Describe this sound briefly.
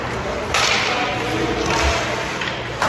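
Ice hockey game in an arena: sharp clacks of sticks and puck.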